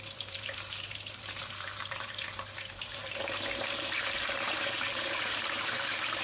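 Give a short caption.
Whole black pomfret deep-frying in hot oil in a stainless steel wok: a steady sizzle with fine crackling.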